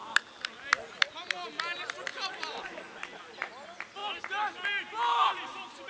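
Voices shouting across a football pitch, several high-pitched calls in the second half. Earlier comes a quick run of sharp, evenly spaced clicks, about three a second.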